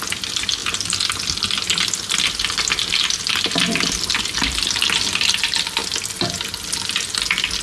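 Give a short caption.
Breaded chicken cutlets shallow-frying in hot ghee over medium heat: a steady sizzling crackle full of tiny pops.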